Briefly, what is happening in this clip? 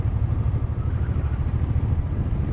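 Motorcycle under way.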